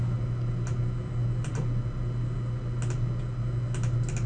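Scattered clicks of a computer mouse, about half a dozen, a few in quick pairs, over a steady low electrical hum.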